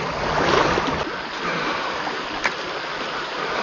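Shallow creek water flowing, a steady rushing wash, with a few light ticks.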